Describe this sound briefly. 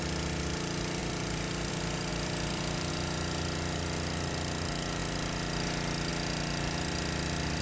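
Pressure washer running and feeding a wheeled four-nozzle undercarriage sprayer, its jets blasting onto wet concrete: a steady machine drone under the hiss of the spray.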